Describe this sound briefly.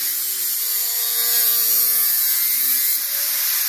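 Electric angle grinder grinding away rusted, ragged steel along a Ford Transit's sill edge, with a steady harsh grinding hiss. The motor's whine dips in pitch as the disc is pressed into the metal and picks back up when it is eased off.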